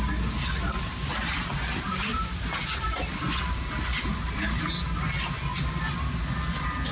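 Footsteps of a person walking slowly down a carpeted hallway: soft, irregular clicks, one or two a second, over a low steady room hum.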